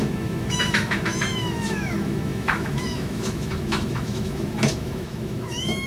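Young kittens mewing with thin, high-pitched mews that slide downward in pitch: a cluster about a second in and another near the end, with a few short clicks between them.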